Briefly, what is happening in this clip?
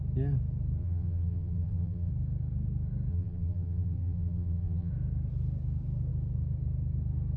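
Steady low drone of a car's engine heard inside the cabin: an even hum that never changes pitch.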